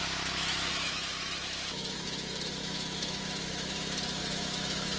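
Small engine of a walk-behind power reaper running steadily under load while its front cutter bar cuts through green fodder crop. The sound shifts abruptly about two seconds in.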